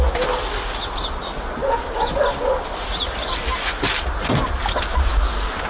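Domestic hens clucking softly in short, scattered calls. A low bump sounds right at the start and a sharp knock about four seconds in.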